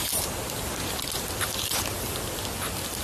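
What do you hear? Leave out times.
Handling noise from a fishing rod and spinning reel.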